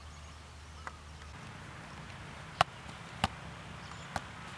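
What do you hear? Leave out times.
A football being kicked on a grass field.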